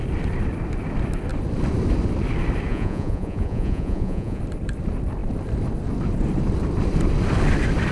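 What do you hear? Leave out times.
Wind buffeting the microphone of a handheld camera in paraglider flight: a steady, low rumbling rush of air.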